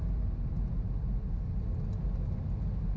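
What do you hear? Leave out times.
Steady cabin noise inside an Airbus A320-211 on approach, heard from a window seat behind the wing: the CFM56 engines and the rush of air over the fuselage make a deep, even rumble with a faint steady hum.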